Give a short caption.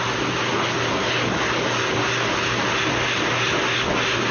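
Pet grooming blow dryer running steadily: a constant motor hum under a rush of air, blowing on a freshly bathed dog's coat.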